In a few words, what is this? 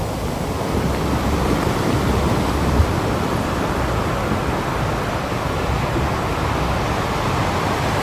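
surf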